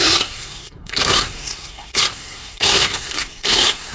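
Cordless impact wrench hammering in five short bursts as it loosens a car wheel's lug nuts.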